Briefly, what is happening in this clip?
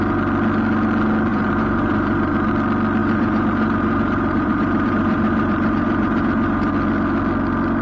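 Motorcycle engine running while riding, picked up by a handlebar-mounted camera.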